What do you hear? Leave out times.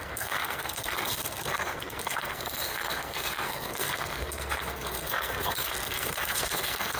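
Footsteps on a gravel path at a steady walking pace, a run of short, regular crunches.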